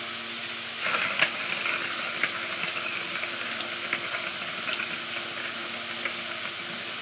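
A plastic ball rattling as it rolls around the track of a plastic circular cat track toy, with sharp clicks and taps as a kitten paws at it; it starts about a second in and eases off toward the end, over a faint steady hum.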